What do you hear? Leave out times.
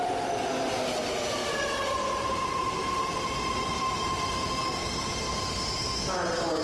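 BART train arriving through the subway tunnel and pulling into the platform.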